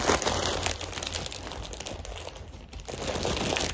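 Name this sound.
plastic packaging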